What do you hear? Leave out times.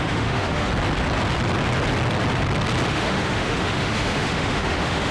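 Wind rushing and buffeting against the microphone of a camera on a moving vehicle, mixed with road and engine noise.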